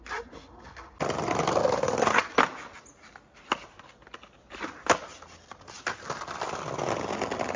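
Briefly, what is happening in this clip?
Skateboard rolling over paving, with sharp clacks of the tail popping and the board landing, several times.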